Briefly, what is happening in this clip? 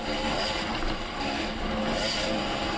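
Dirt bike engine running under way on a trail, its pitch wavering up and down with the throttle. A few sharp knocks from the bike hitting bumps.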